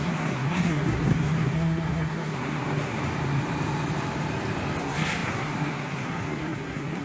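Street traffic: a steady drone of motor scooter and car engines passing on a road.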